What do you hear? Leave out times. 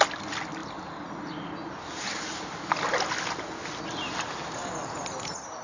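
Light water sloshing and rustling as a roach is slipped back into the lake by hand.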